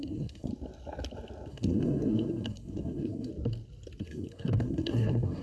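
Muffled underwater water noise and gurgling heard through a submerged camera, with scattered clicks and a few louder knocks near the end.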